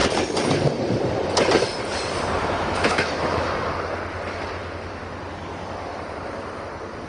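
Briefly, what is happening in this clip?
Diesel locomotive horn sounding two long multi-tone blasts.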